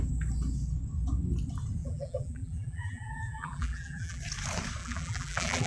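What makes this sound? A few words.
footsteps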